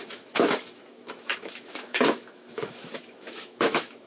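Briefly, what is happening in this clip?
Plastic water bottles being flipped and landing or falling on a wooden desktop.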